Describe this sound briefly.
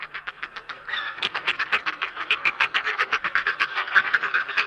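Northern fulmar cackling calls.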